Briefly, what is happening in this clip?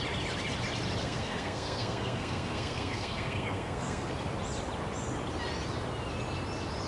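Outdoor nature ambience.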